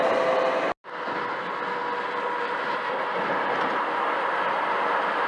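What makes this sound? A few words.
road noise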